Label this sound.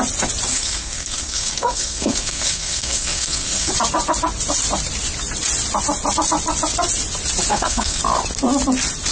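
chicken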